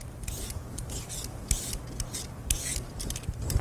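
A handheld vegetable peeler scraping the skin off a chunk of daikon radish in short, irregular strokes, about two or three a second.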